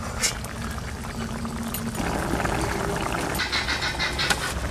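Lote (Bombay duck) fish simmering in a metal kadai: the water released from the fish bubbles and crackles, with a few faint clicks. The bubbling grows busier and louder about two seconds in.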